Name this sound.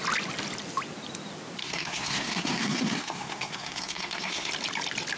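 duck splashing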